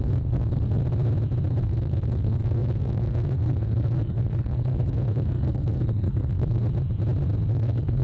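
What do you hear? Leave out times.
A loud, steady low rumble, deepest in the bass.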